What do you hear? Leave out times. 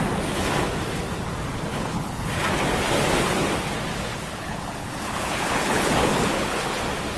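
Heavy storm surf crashing.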